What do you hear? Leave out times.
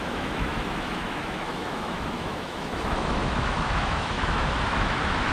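Wind buffeting the microphone over the wash of surf on a sandy beach.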